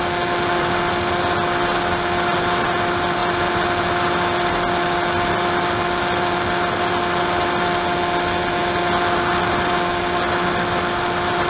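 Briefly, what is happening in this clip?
RC model aircraft's motor and propeller droning steadily in flight, heard from the aircraft's onboard camera with rushing air noise.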